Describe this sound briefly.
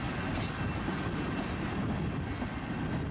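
Freight train's tank cars rolling past at close range: steady rumble of steel wheels on the rails.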